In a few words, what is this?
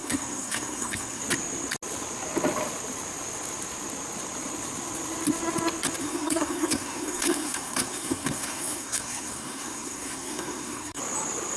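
tamping pole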